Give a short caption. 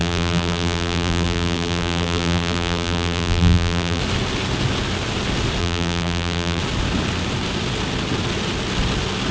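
Suzuki Jimny driving: a steady low engine drone under an even hiss.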